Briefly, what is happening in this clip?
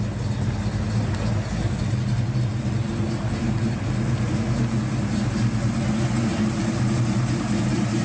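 Plymouth Duster's engine idling steadily through its dual exhaust, a constant low exhaust note with no revving.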